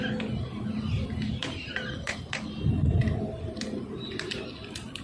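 A cat crunching and chewing on a leg bone: sharp, irregular clicks and cracks of teeth on bone.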